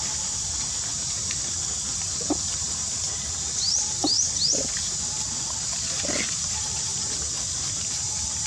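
Steady high insect drone, with three quick rising high chirps just before the middle and a few short low animal sounds scattered through it.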